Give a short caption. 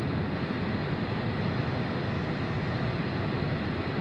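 Steady road noise inside a car cruising on a highway: tyre and engine rumble with no change in pace.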